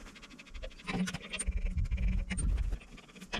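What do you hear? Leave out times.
Irregular metallic clicks and clinks of the bolts being undone on the outer dual wheel rim of a Chamberlain Countryman tractor, with spells of low rumble between them.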